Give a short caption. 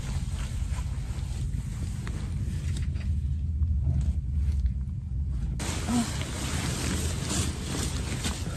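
Rustling of a down sleeping bag and tent fabric as a person stirs.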